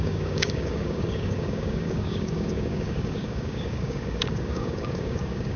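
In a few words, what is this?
ambient noise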